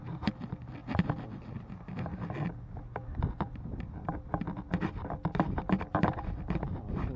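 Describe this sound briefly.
Irregular clicks and knocks of handling noise, over a low rumble: a handheld camera knocking and rubbing against a plastic Nerf blaster while the player walks.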